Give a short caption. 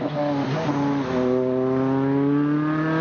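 Volkswagen Polo R WRC rally car's 1.6-litre turbocharged four-cylinder engine.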